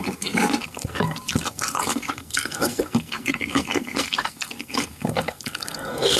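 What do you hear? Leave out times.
Close-miked eating sounds of pork-belly kimchi jjigae: wet chewing and mouth sounds, slurps of broth from a wooden spoon, and the spoon working in the bowl.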